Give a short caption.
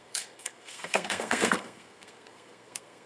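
Scattered clicks, taps and knocks of plastic and metal laptop parts being handled and taken apart.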